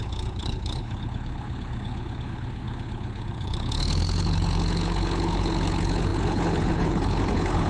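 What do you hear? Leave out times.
L&T-Case backhoe loader's Kirloskar diesel engine idling.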